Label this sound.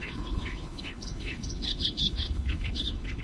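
bird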